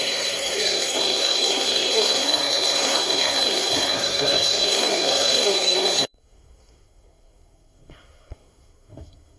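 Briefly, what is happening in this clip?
Vacuum cleaner running with a steady whine as it hoovers a battery bank.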